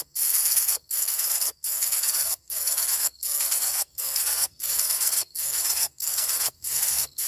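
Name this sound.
bird chick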